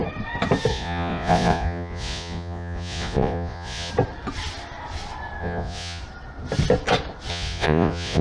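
Hands working duct tape and cardboard on a wooden workbench: a string of short scrapes, rips and knocks, the two loudest about seven and a half seconds in.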